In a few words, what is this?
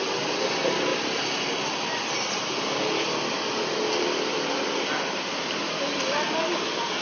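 outdoor ambience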